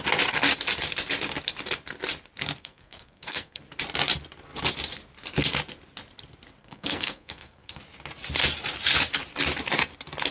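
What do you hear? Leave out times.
A rectangle of paper being folded and creased by hand on a wooden tabletop: irregular crisp rustles, taps and scrapes as the fingers press down the folds.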